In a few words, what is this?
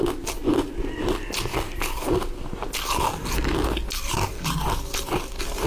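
ice chewing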